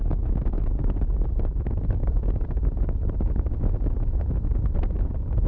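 Wind buffeting the camera's microphone: a loud, steady low rumble with rapid crackling throughout.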